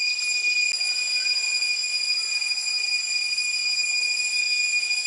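Cicadas droning in the trees: a steady, high-pitched whine that holds one pitch without a break.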